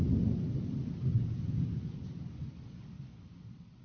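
Thunder in the recording: a low rolling rumble that begins suddenly, swells about one and a half seconds in, and slowly dies away.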